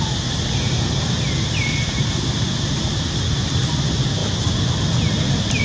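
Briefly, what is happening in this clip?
Outdoor ambience: a steady high insect drone.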